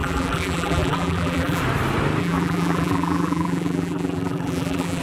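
Road traffic with a motor vehicle's engine running steadily close by, over a general haze of street noise.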